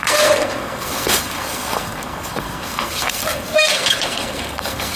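Plastic rubbish bags rustling and crinkling as they are carried, with scattered footsteps on stone steps.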